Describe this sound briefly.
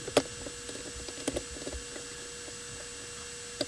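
Scattered sharp clicks and taps as an airsoft AEG gearbox shell and small metal tools are handled and the gearbox halves are worked into line, about eight in all.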